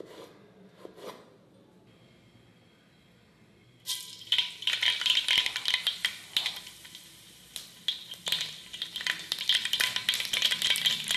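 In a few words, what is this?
cooking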